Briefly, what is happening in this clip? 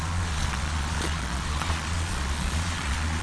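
Steady low rumble of distant highway traffic, with a few faint clicks.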